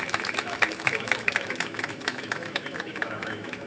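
Light audience applause: many scattered hand claps, dying away near the end.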